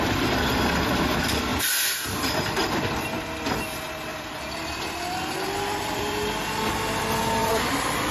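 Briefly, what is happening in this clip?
Mack LR garbage truck running while its McNeilus ZR automated side arm grabs a wheeled cart, lifts it and tips it into the hopper.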